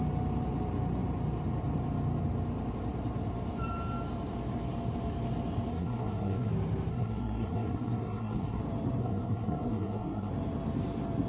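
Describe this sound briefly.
Cabin noise of a GolAZ-5225 city bus under way: the engine and drivetrain run steadily, their pitch rising and falling with speed.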